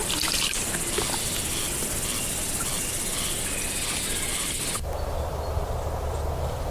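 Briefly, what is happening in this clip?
Summer insects, crickets or grasshoppers, chirping steadily in a high-pitched chorus with a faint regular pulsing, and a few soft clicks and water sounds.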